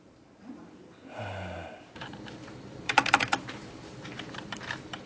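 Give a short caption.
Typing on a computer keyboard.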